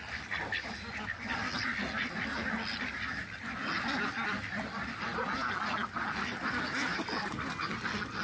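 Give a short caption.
A large flock of white domestic ducks quacking continuously, many short calls overlapping into a steady chatter.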